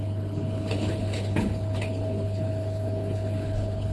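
Steady electrical hum with a thin steady whine over it, and a few soft clicks from a dental instrument being handled in the mouth.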